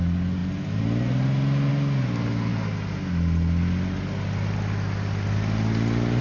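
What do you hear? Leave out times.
Toyota 4Runner's V6 engine revving hard under load in several surges, the pitch climbing and falling back as the stuck truck is pulled out of deep mud on a tow rope.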